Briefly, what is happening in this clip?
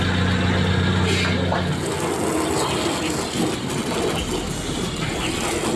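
Nissan sedan's engine idling steadily.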